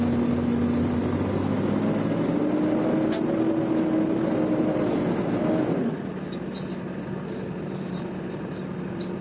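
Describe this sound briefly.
JCB backhoe loader's diesel engine running hard under load while pushing a loaded truck uphill.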